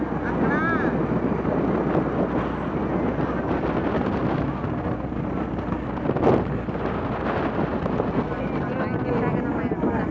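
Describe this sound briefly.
Riding in a moving vehicle: a steady low engine hum under wind buffeting the phone's microphone, with indistinct voices in the background.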